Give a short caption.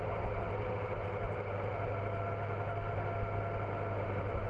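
BMW S1000RR inline-four engine, heard from the bike's own onboard camera, accelerating through the gears.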